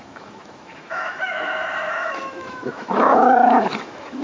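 A rooster crows once, a long held call starting about a second in. Just after it, dogs growl briefly as they wrestle in play.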